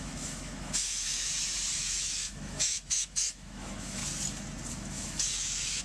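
Spray gun hissing as it sprays a liquid-applied weather barrier onto wall sheathing, cut off and restarted several times in quick succession a little past the middle as the trigger is let go and pulled again. A steady low hum runs underneath.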